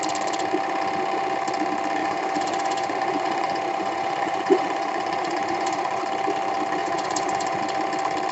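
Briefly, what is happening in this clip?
Cine film projector running: a steady mechanical whirr with a constant hum and a fast, even clatter from the film transport.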